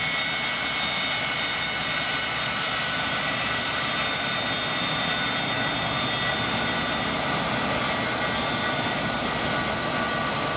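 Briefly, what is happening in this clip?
Jet airliner engines running: a steady rush of noise with several high whining tones that drift slightly in pitch.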